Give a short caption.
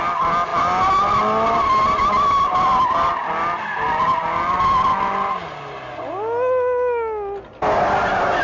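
Cars doing donuts: tyres squealing and skidding on pavement while the engines rev up and down.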